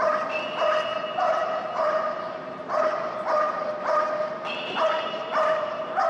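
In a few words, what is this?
dog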